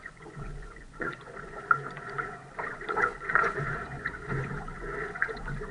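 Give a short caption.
Water gurgling and lapping against the hull of a Laser sailing dinghy moving in light air, with irregular small splashes.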